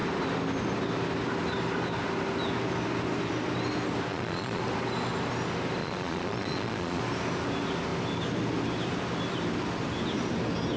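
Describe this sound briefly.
Steady distant engine drone with a low hum, under many short, high chirps of small birds.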